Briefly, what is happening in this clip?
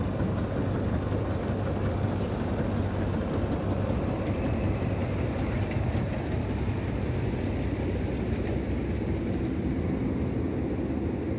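Combine harvester running at close range while its reel header cuts and threshes a black gram crop: a loud, steady mechanical din of engine and threshing machinery.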